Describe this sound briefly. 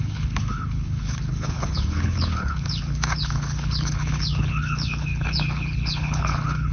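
Birds calling in the background.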